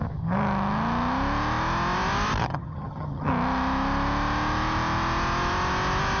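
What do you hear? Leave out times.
Cadillac CTS-V's V8 with a loud exhaust accelerating hard through a manual gearbox. The engine note rises in pitch through each gear and drops briefly at every upshift.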